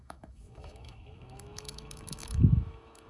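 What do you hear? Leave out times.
Clear plastic wrap crinkling and crackling as a small USB desk fan is handled.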